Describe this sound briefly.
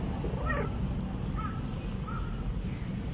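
Domestic orange tabby cat purring steadily while being stroked, with a few faint, short high chirps over it.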